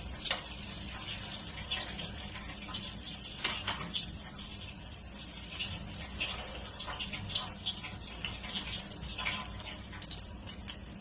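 Besan-battered pointed gourd slices sizzling and crackling in hot oil in a pan, with a spoon now and then touching the pieces and the pan. The sizzle eases a little near the end.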